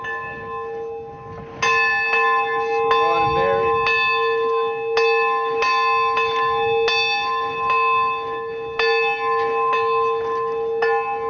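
A single church bell hung in an open metal bell tower, swung on its wheel and struck repeatedly at roughly one to two strokes a second, each stroke ringing on into the next. It grows louder about one and a half seconds in.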